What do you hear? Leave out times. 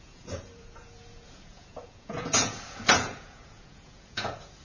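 Kitchenware clinking and knocking as cooked rice is dished out onto ceramic plates: about fifteen separate knocks and clinks.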